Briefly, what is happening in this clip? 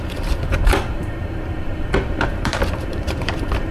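Plastic bag of frozen blueberries crinkling as a hand rummages in it, a string of irregular sharp clicks and rustles.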